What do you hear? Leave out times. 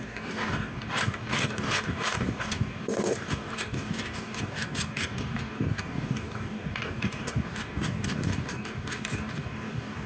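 A hand nut driver clicking and clinking against small metal nuts and washers as they are loosened off the knob shafts of a plastic fence-charger housing, with a few louder knocks of the housing being handled.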